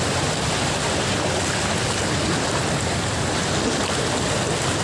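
Small waves washing in over shallow beach water around a wading person's legs: a steady rushing of surf.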